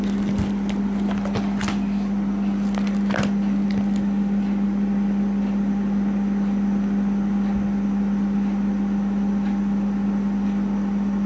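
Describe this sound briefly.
Steady low electrical hum.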